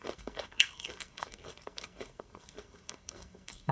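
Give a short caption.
Close-miked eating: biting into and chewing a battered chicken nugget, with many short, irregular crunches and chewing sounds.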